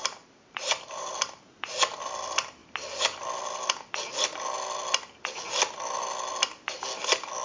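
Rotary dial of a Western Electric Spacesaver telephone being dialed digit after digit: each wind-up and release is followed by the dial's whirring return with its rapid pulse clicks. The returns get longer as higher digits are dialed in turn.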